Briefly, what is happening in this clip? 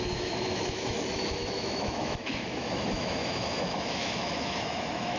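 A subway train pulling away and picking up speed, its electric traction motors whining in several tones that climb steadily in pitch over the rumble of the running gear.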